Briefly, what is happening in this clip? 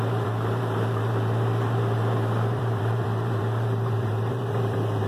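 Miniature park train's engine running at a steady, unchanging pitch under way, heard from aboard the locomotive, with a constant low drone and rumble.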